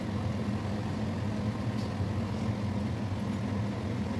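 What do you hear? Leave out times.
Steady low mechanical hum, with a metal spoon clinking and scraping against a large metal kadai now and then as the food in it is stirred.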